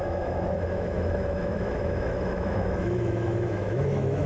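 Racing quadcopter's brushless motors (Cobra 2207 2450KV) humming steadily at idle while armed on the ground. Near the end the pitch starts to rise as the throttle comes up.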